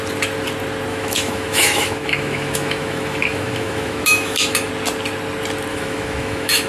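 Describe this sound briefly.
Eating rice by hand from a plastic plate: scattered light clicks and taps of fingers scraping the plate, with chewing. A steady low hum runs underneath.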